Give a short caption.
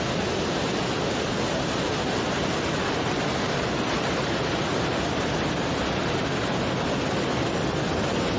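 Steady roar of heavy surf breaking over coastal rocks, an even rushing noise with no separate wave crashes standing out.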